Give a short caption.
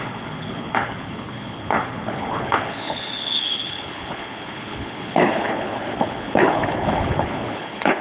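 Distant consumer fireworks going off over a town.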